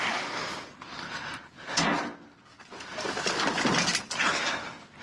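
Rummaging through trash in a dumpster: bags and loose items rustling and knocking in uneven bursts as someone reaches for an item.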